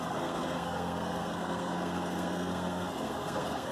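Truck engine running as the truck drives along a street, heard from inside the cab, with a steady hum that drops away about three seconds in.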